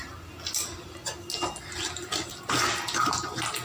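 Metal spoon stirring and scraping thick masala paste in a metal kadai: faint with a few soft clicks at first, louder scraping from about two-thirds of the way in.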